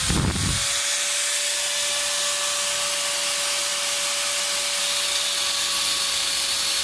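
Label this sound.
angle grinder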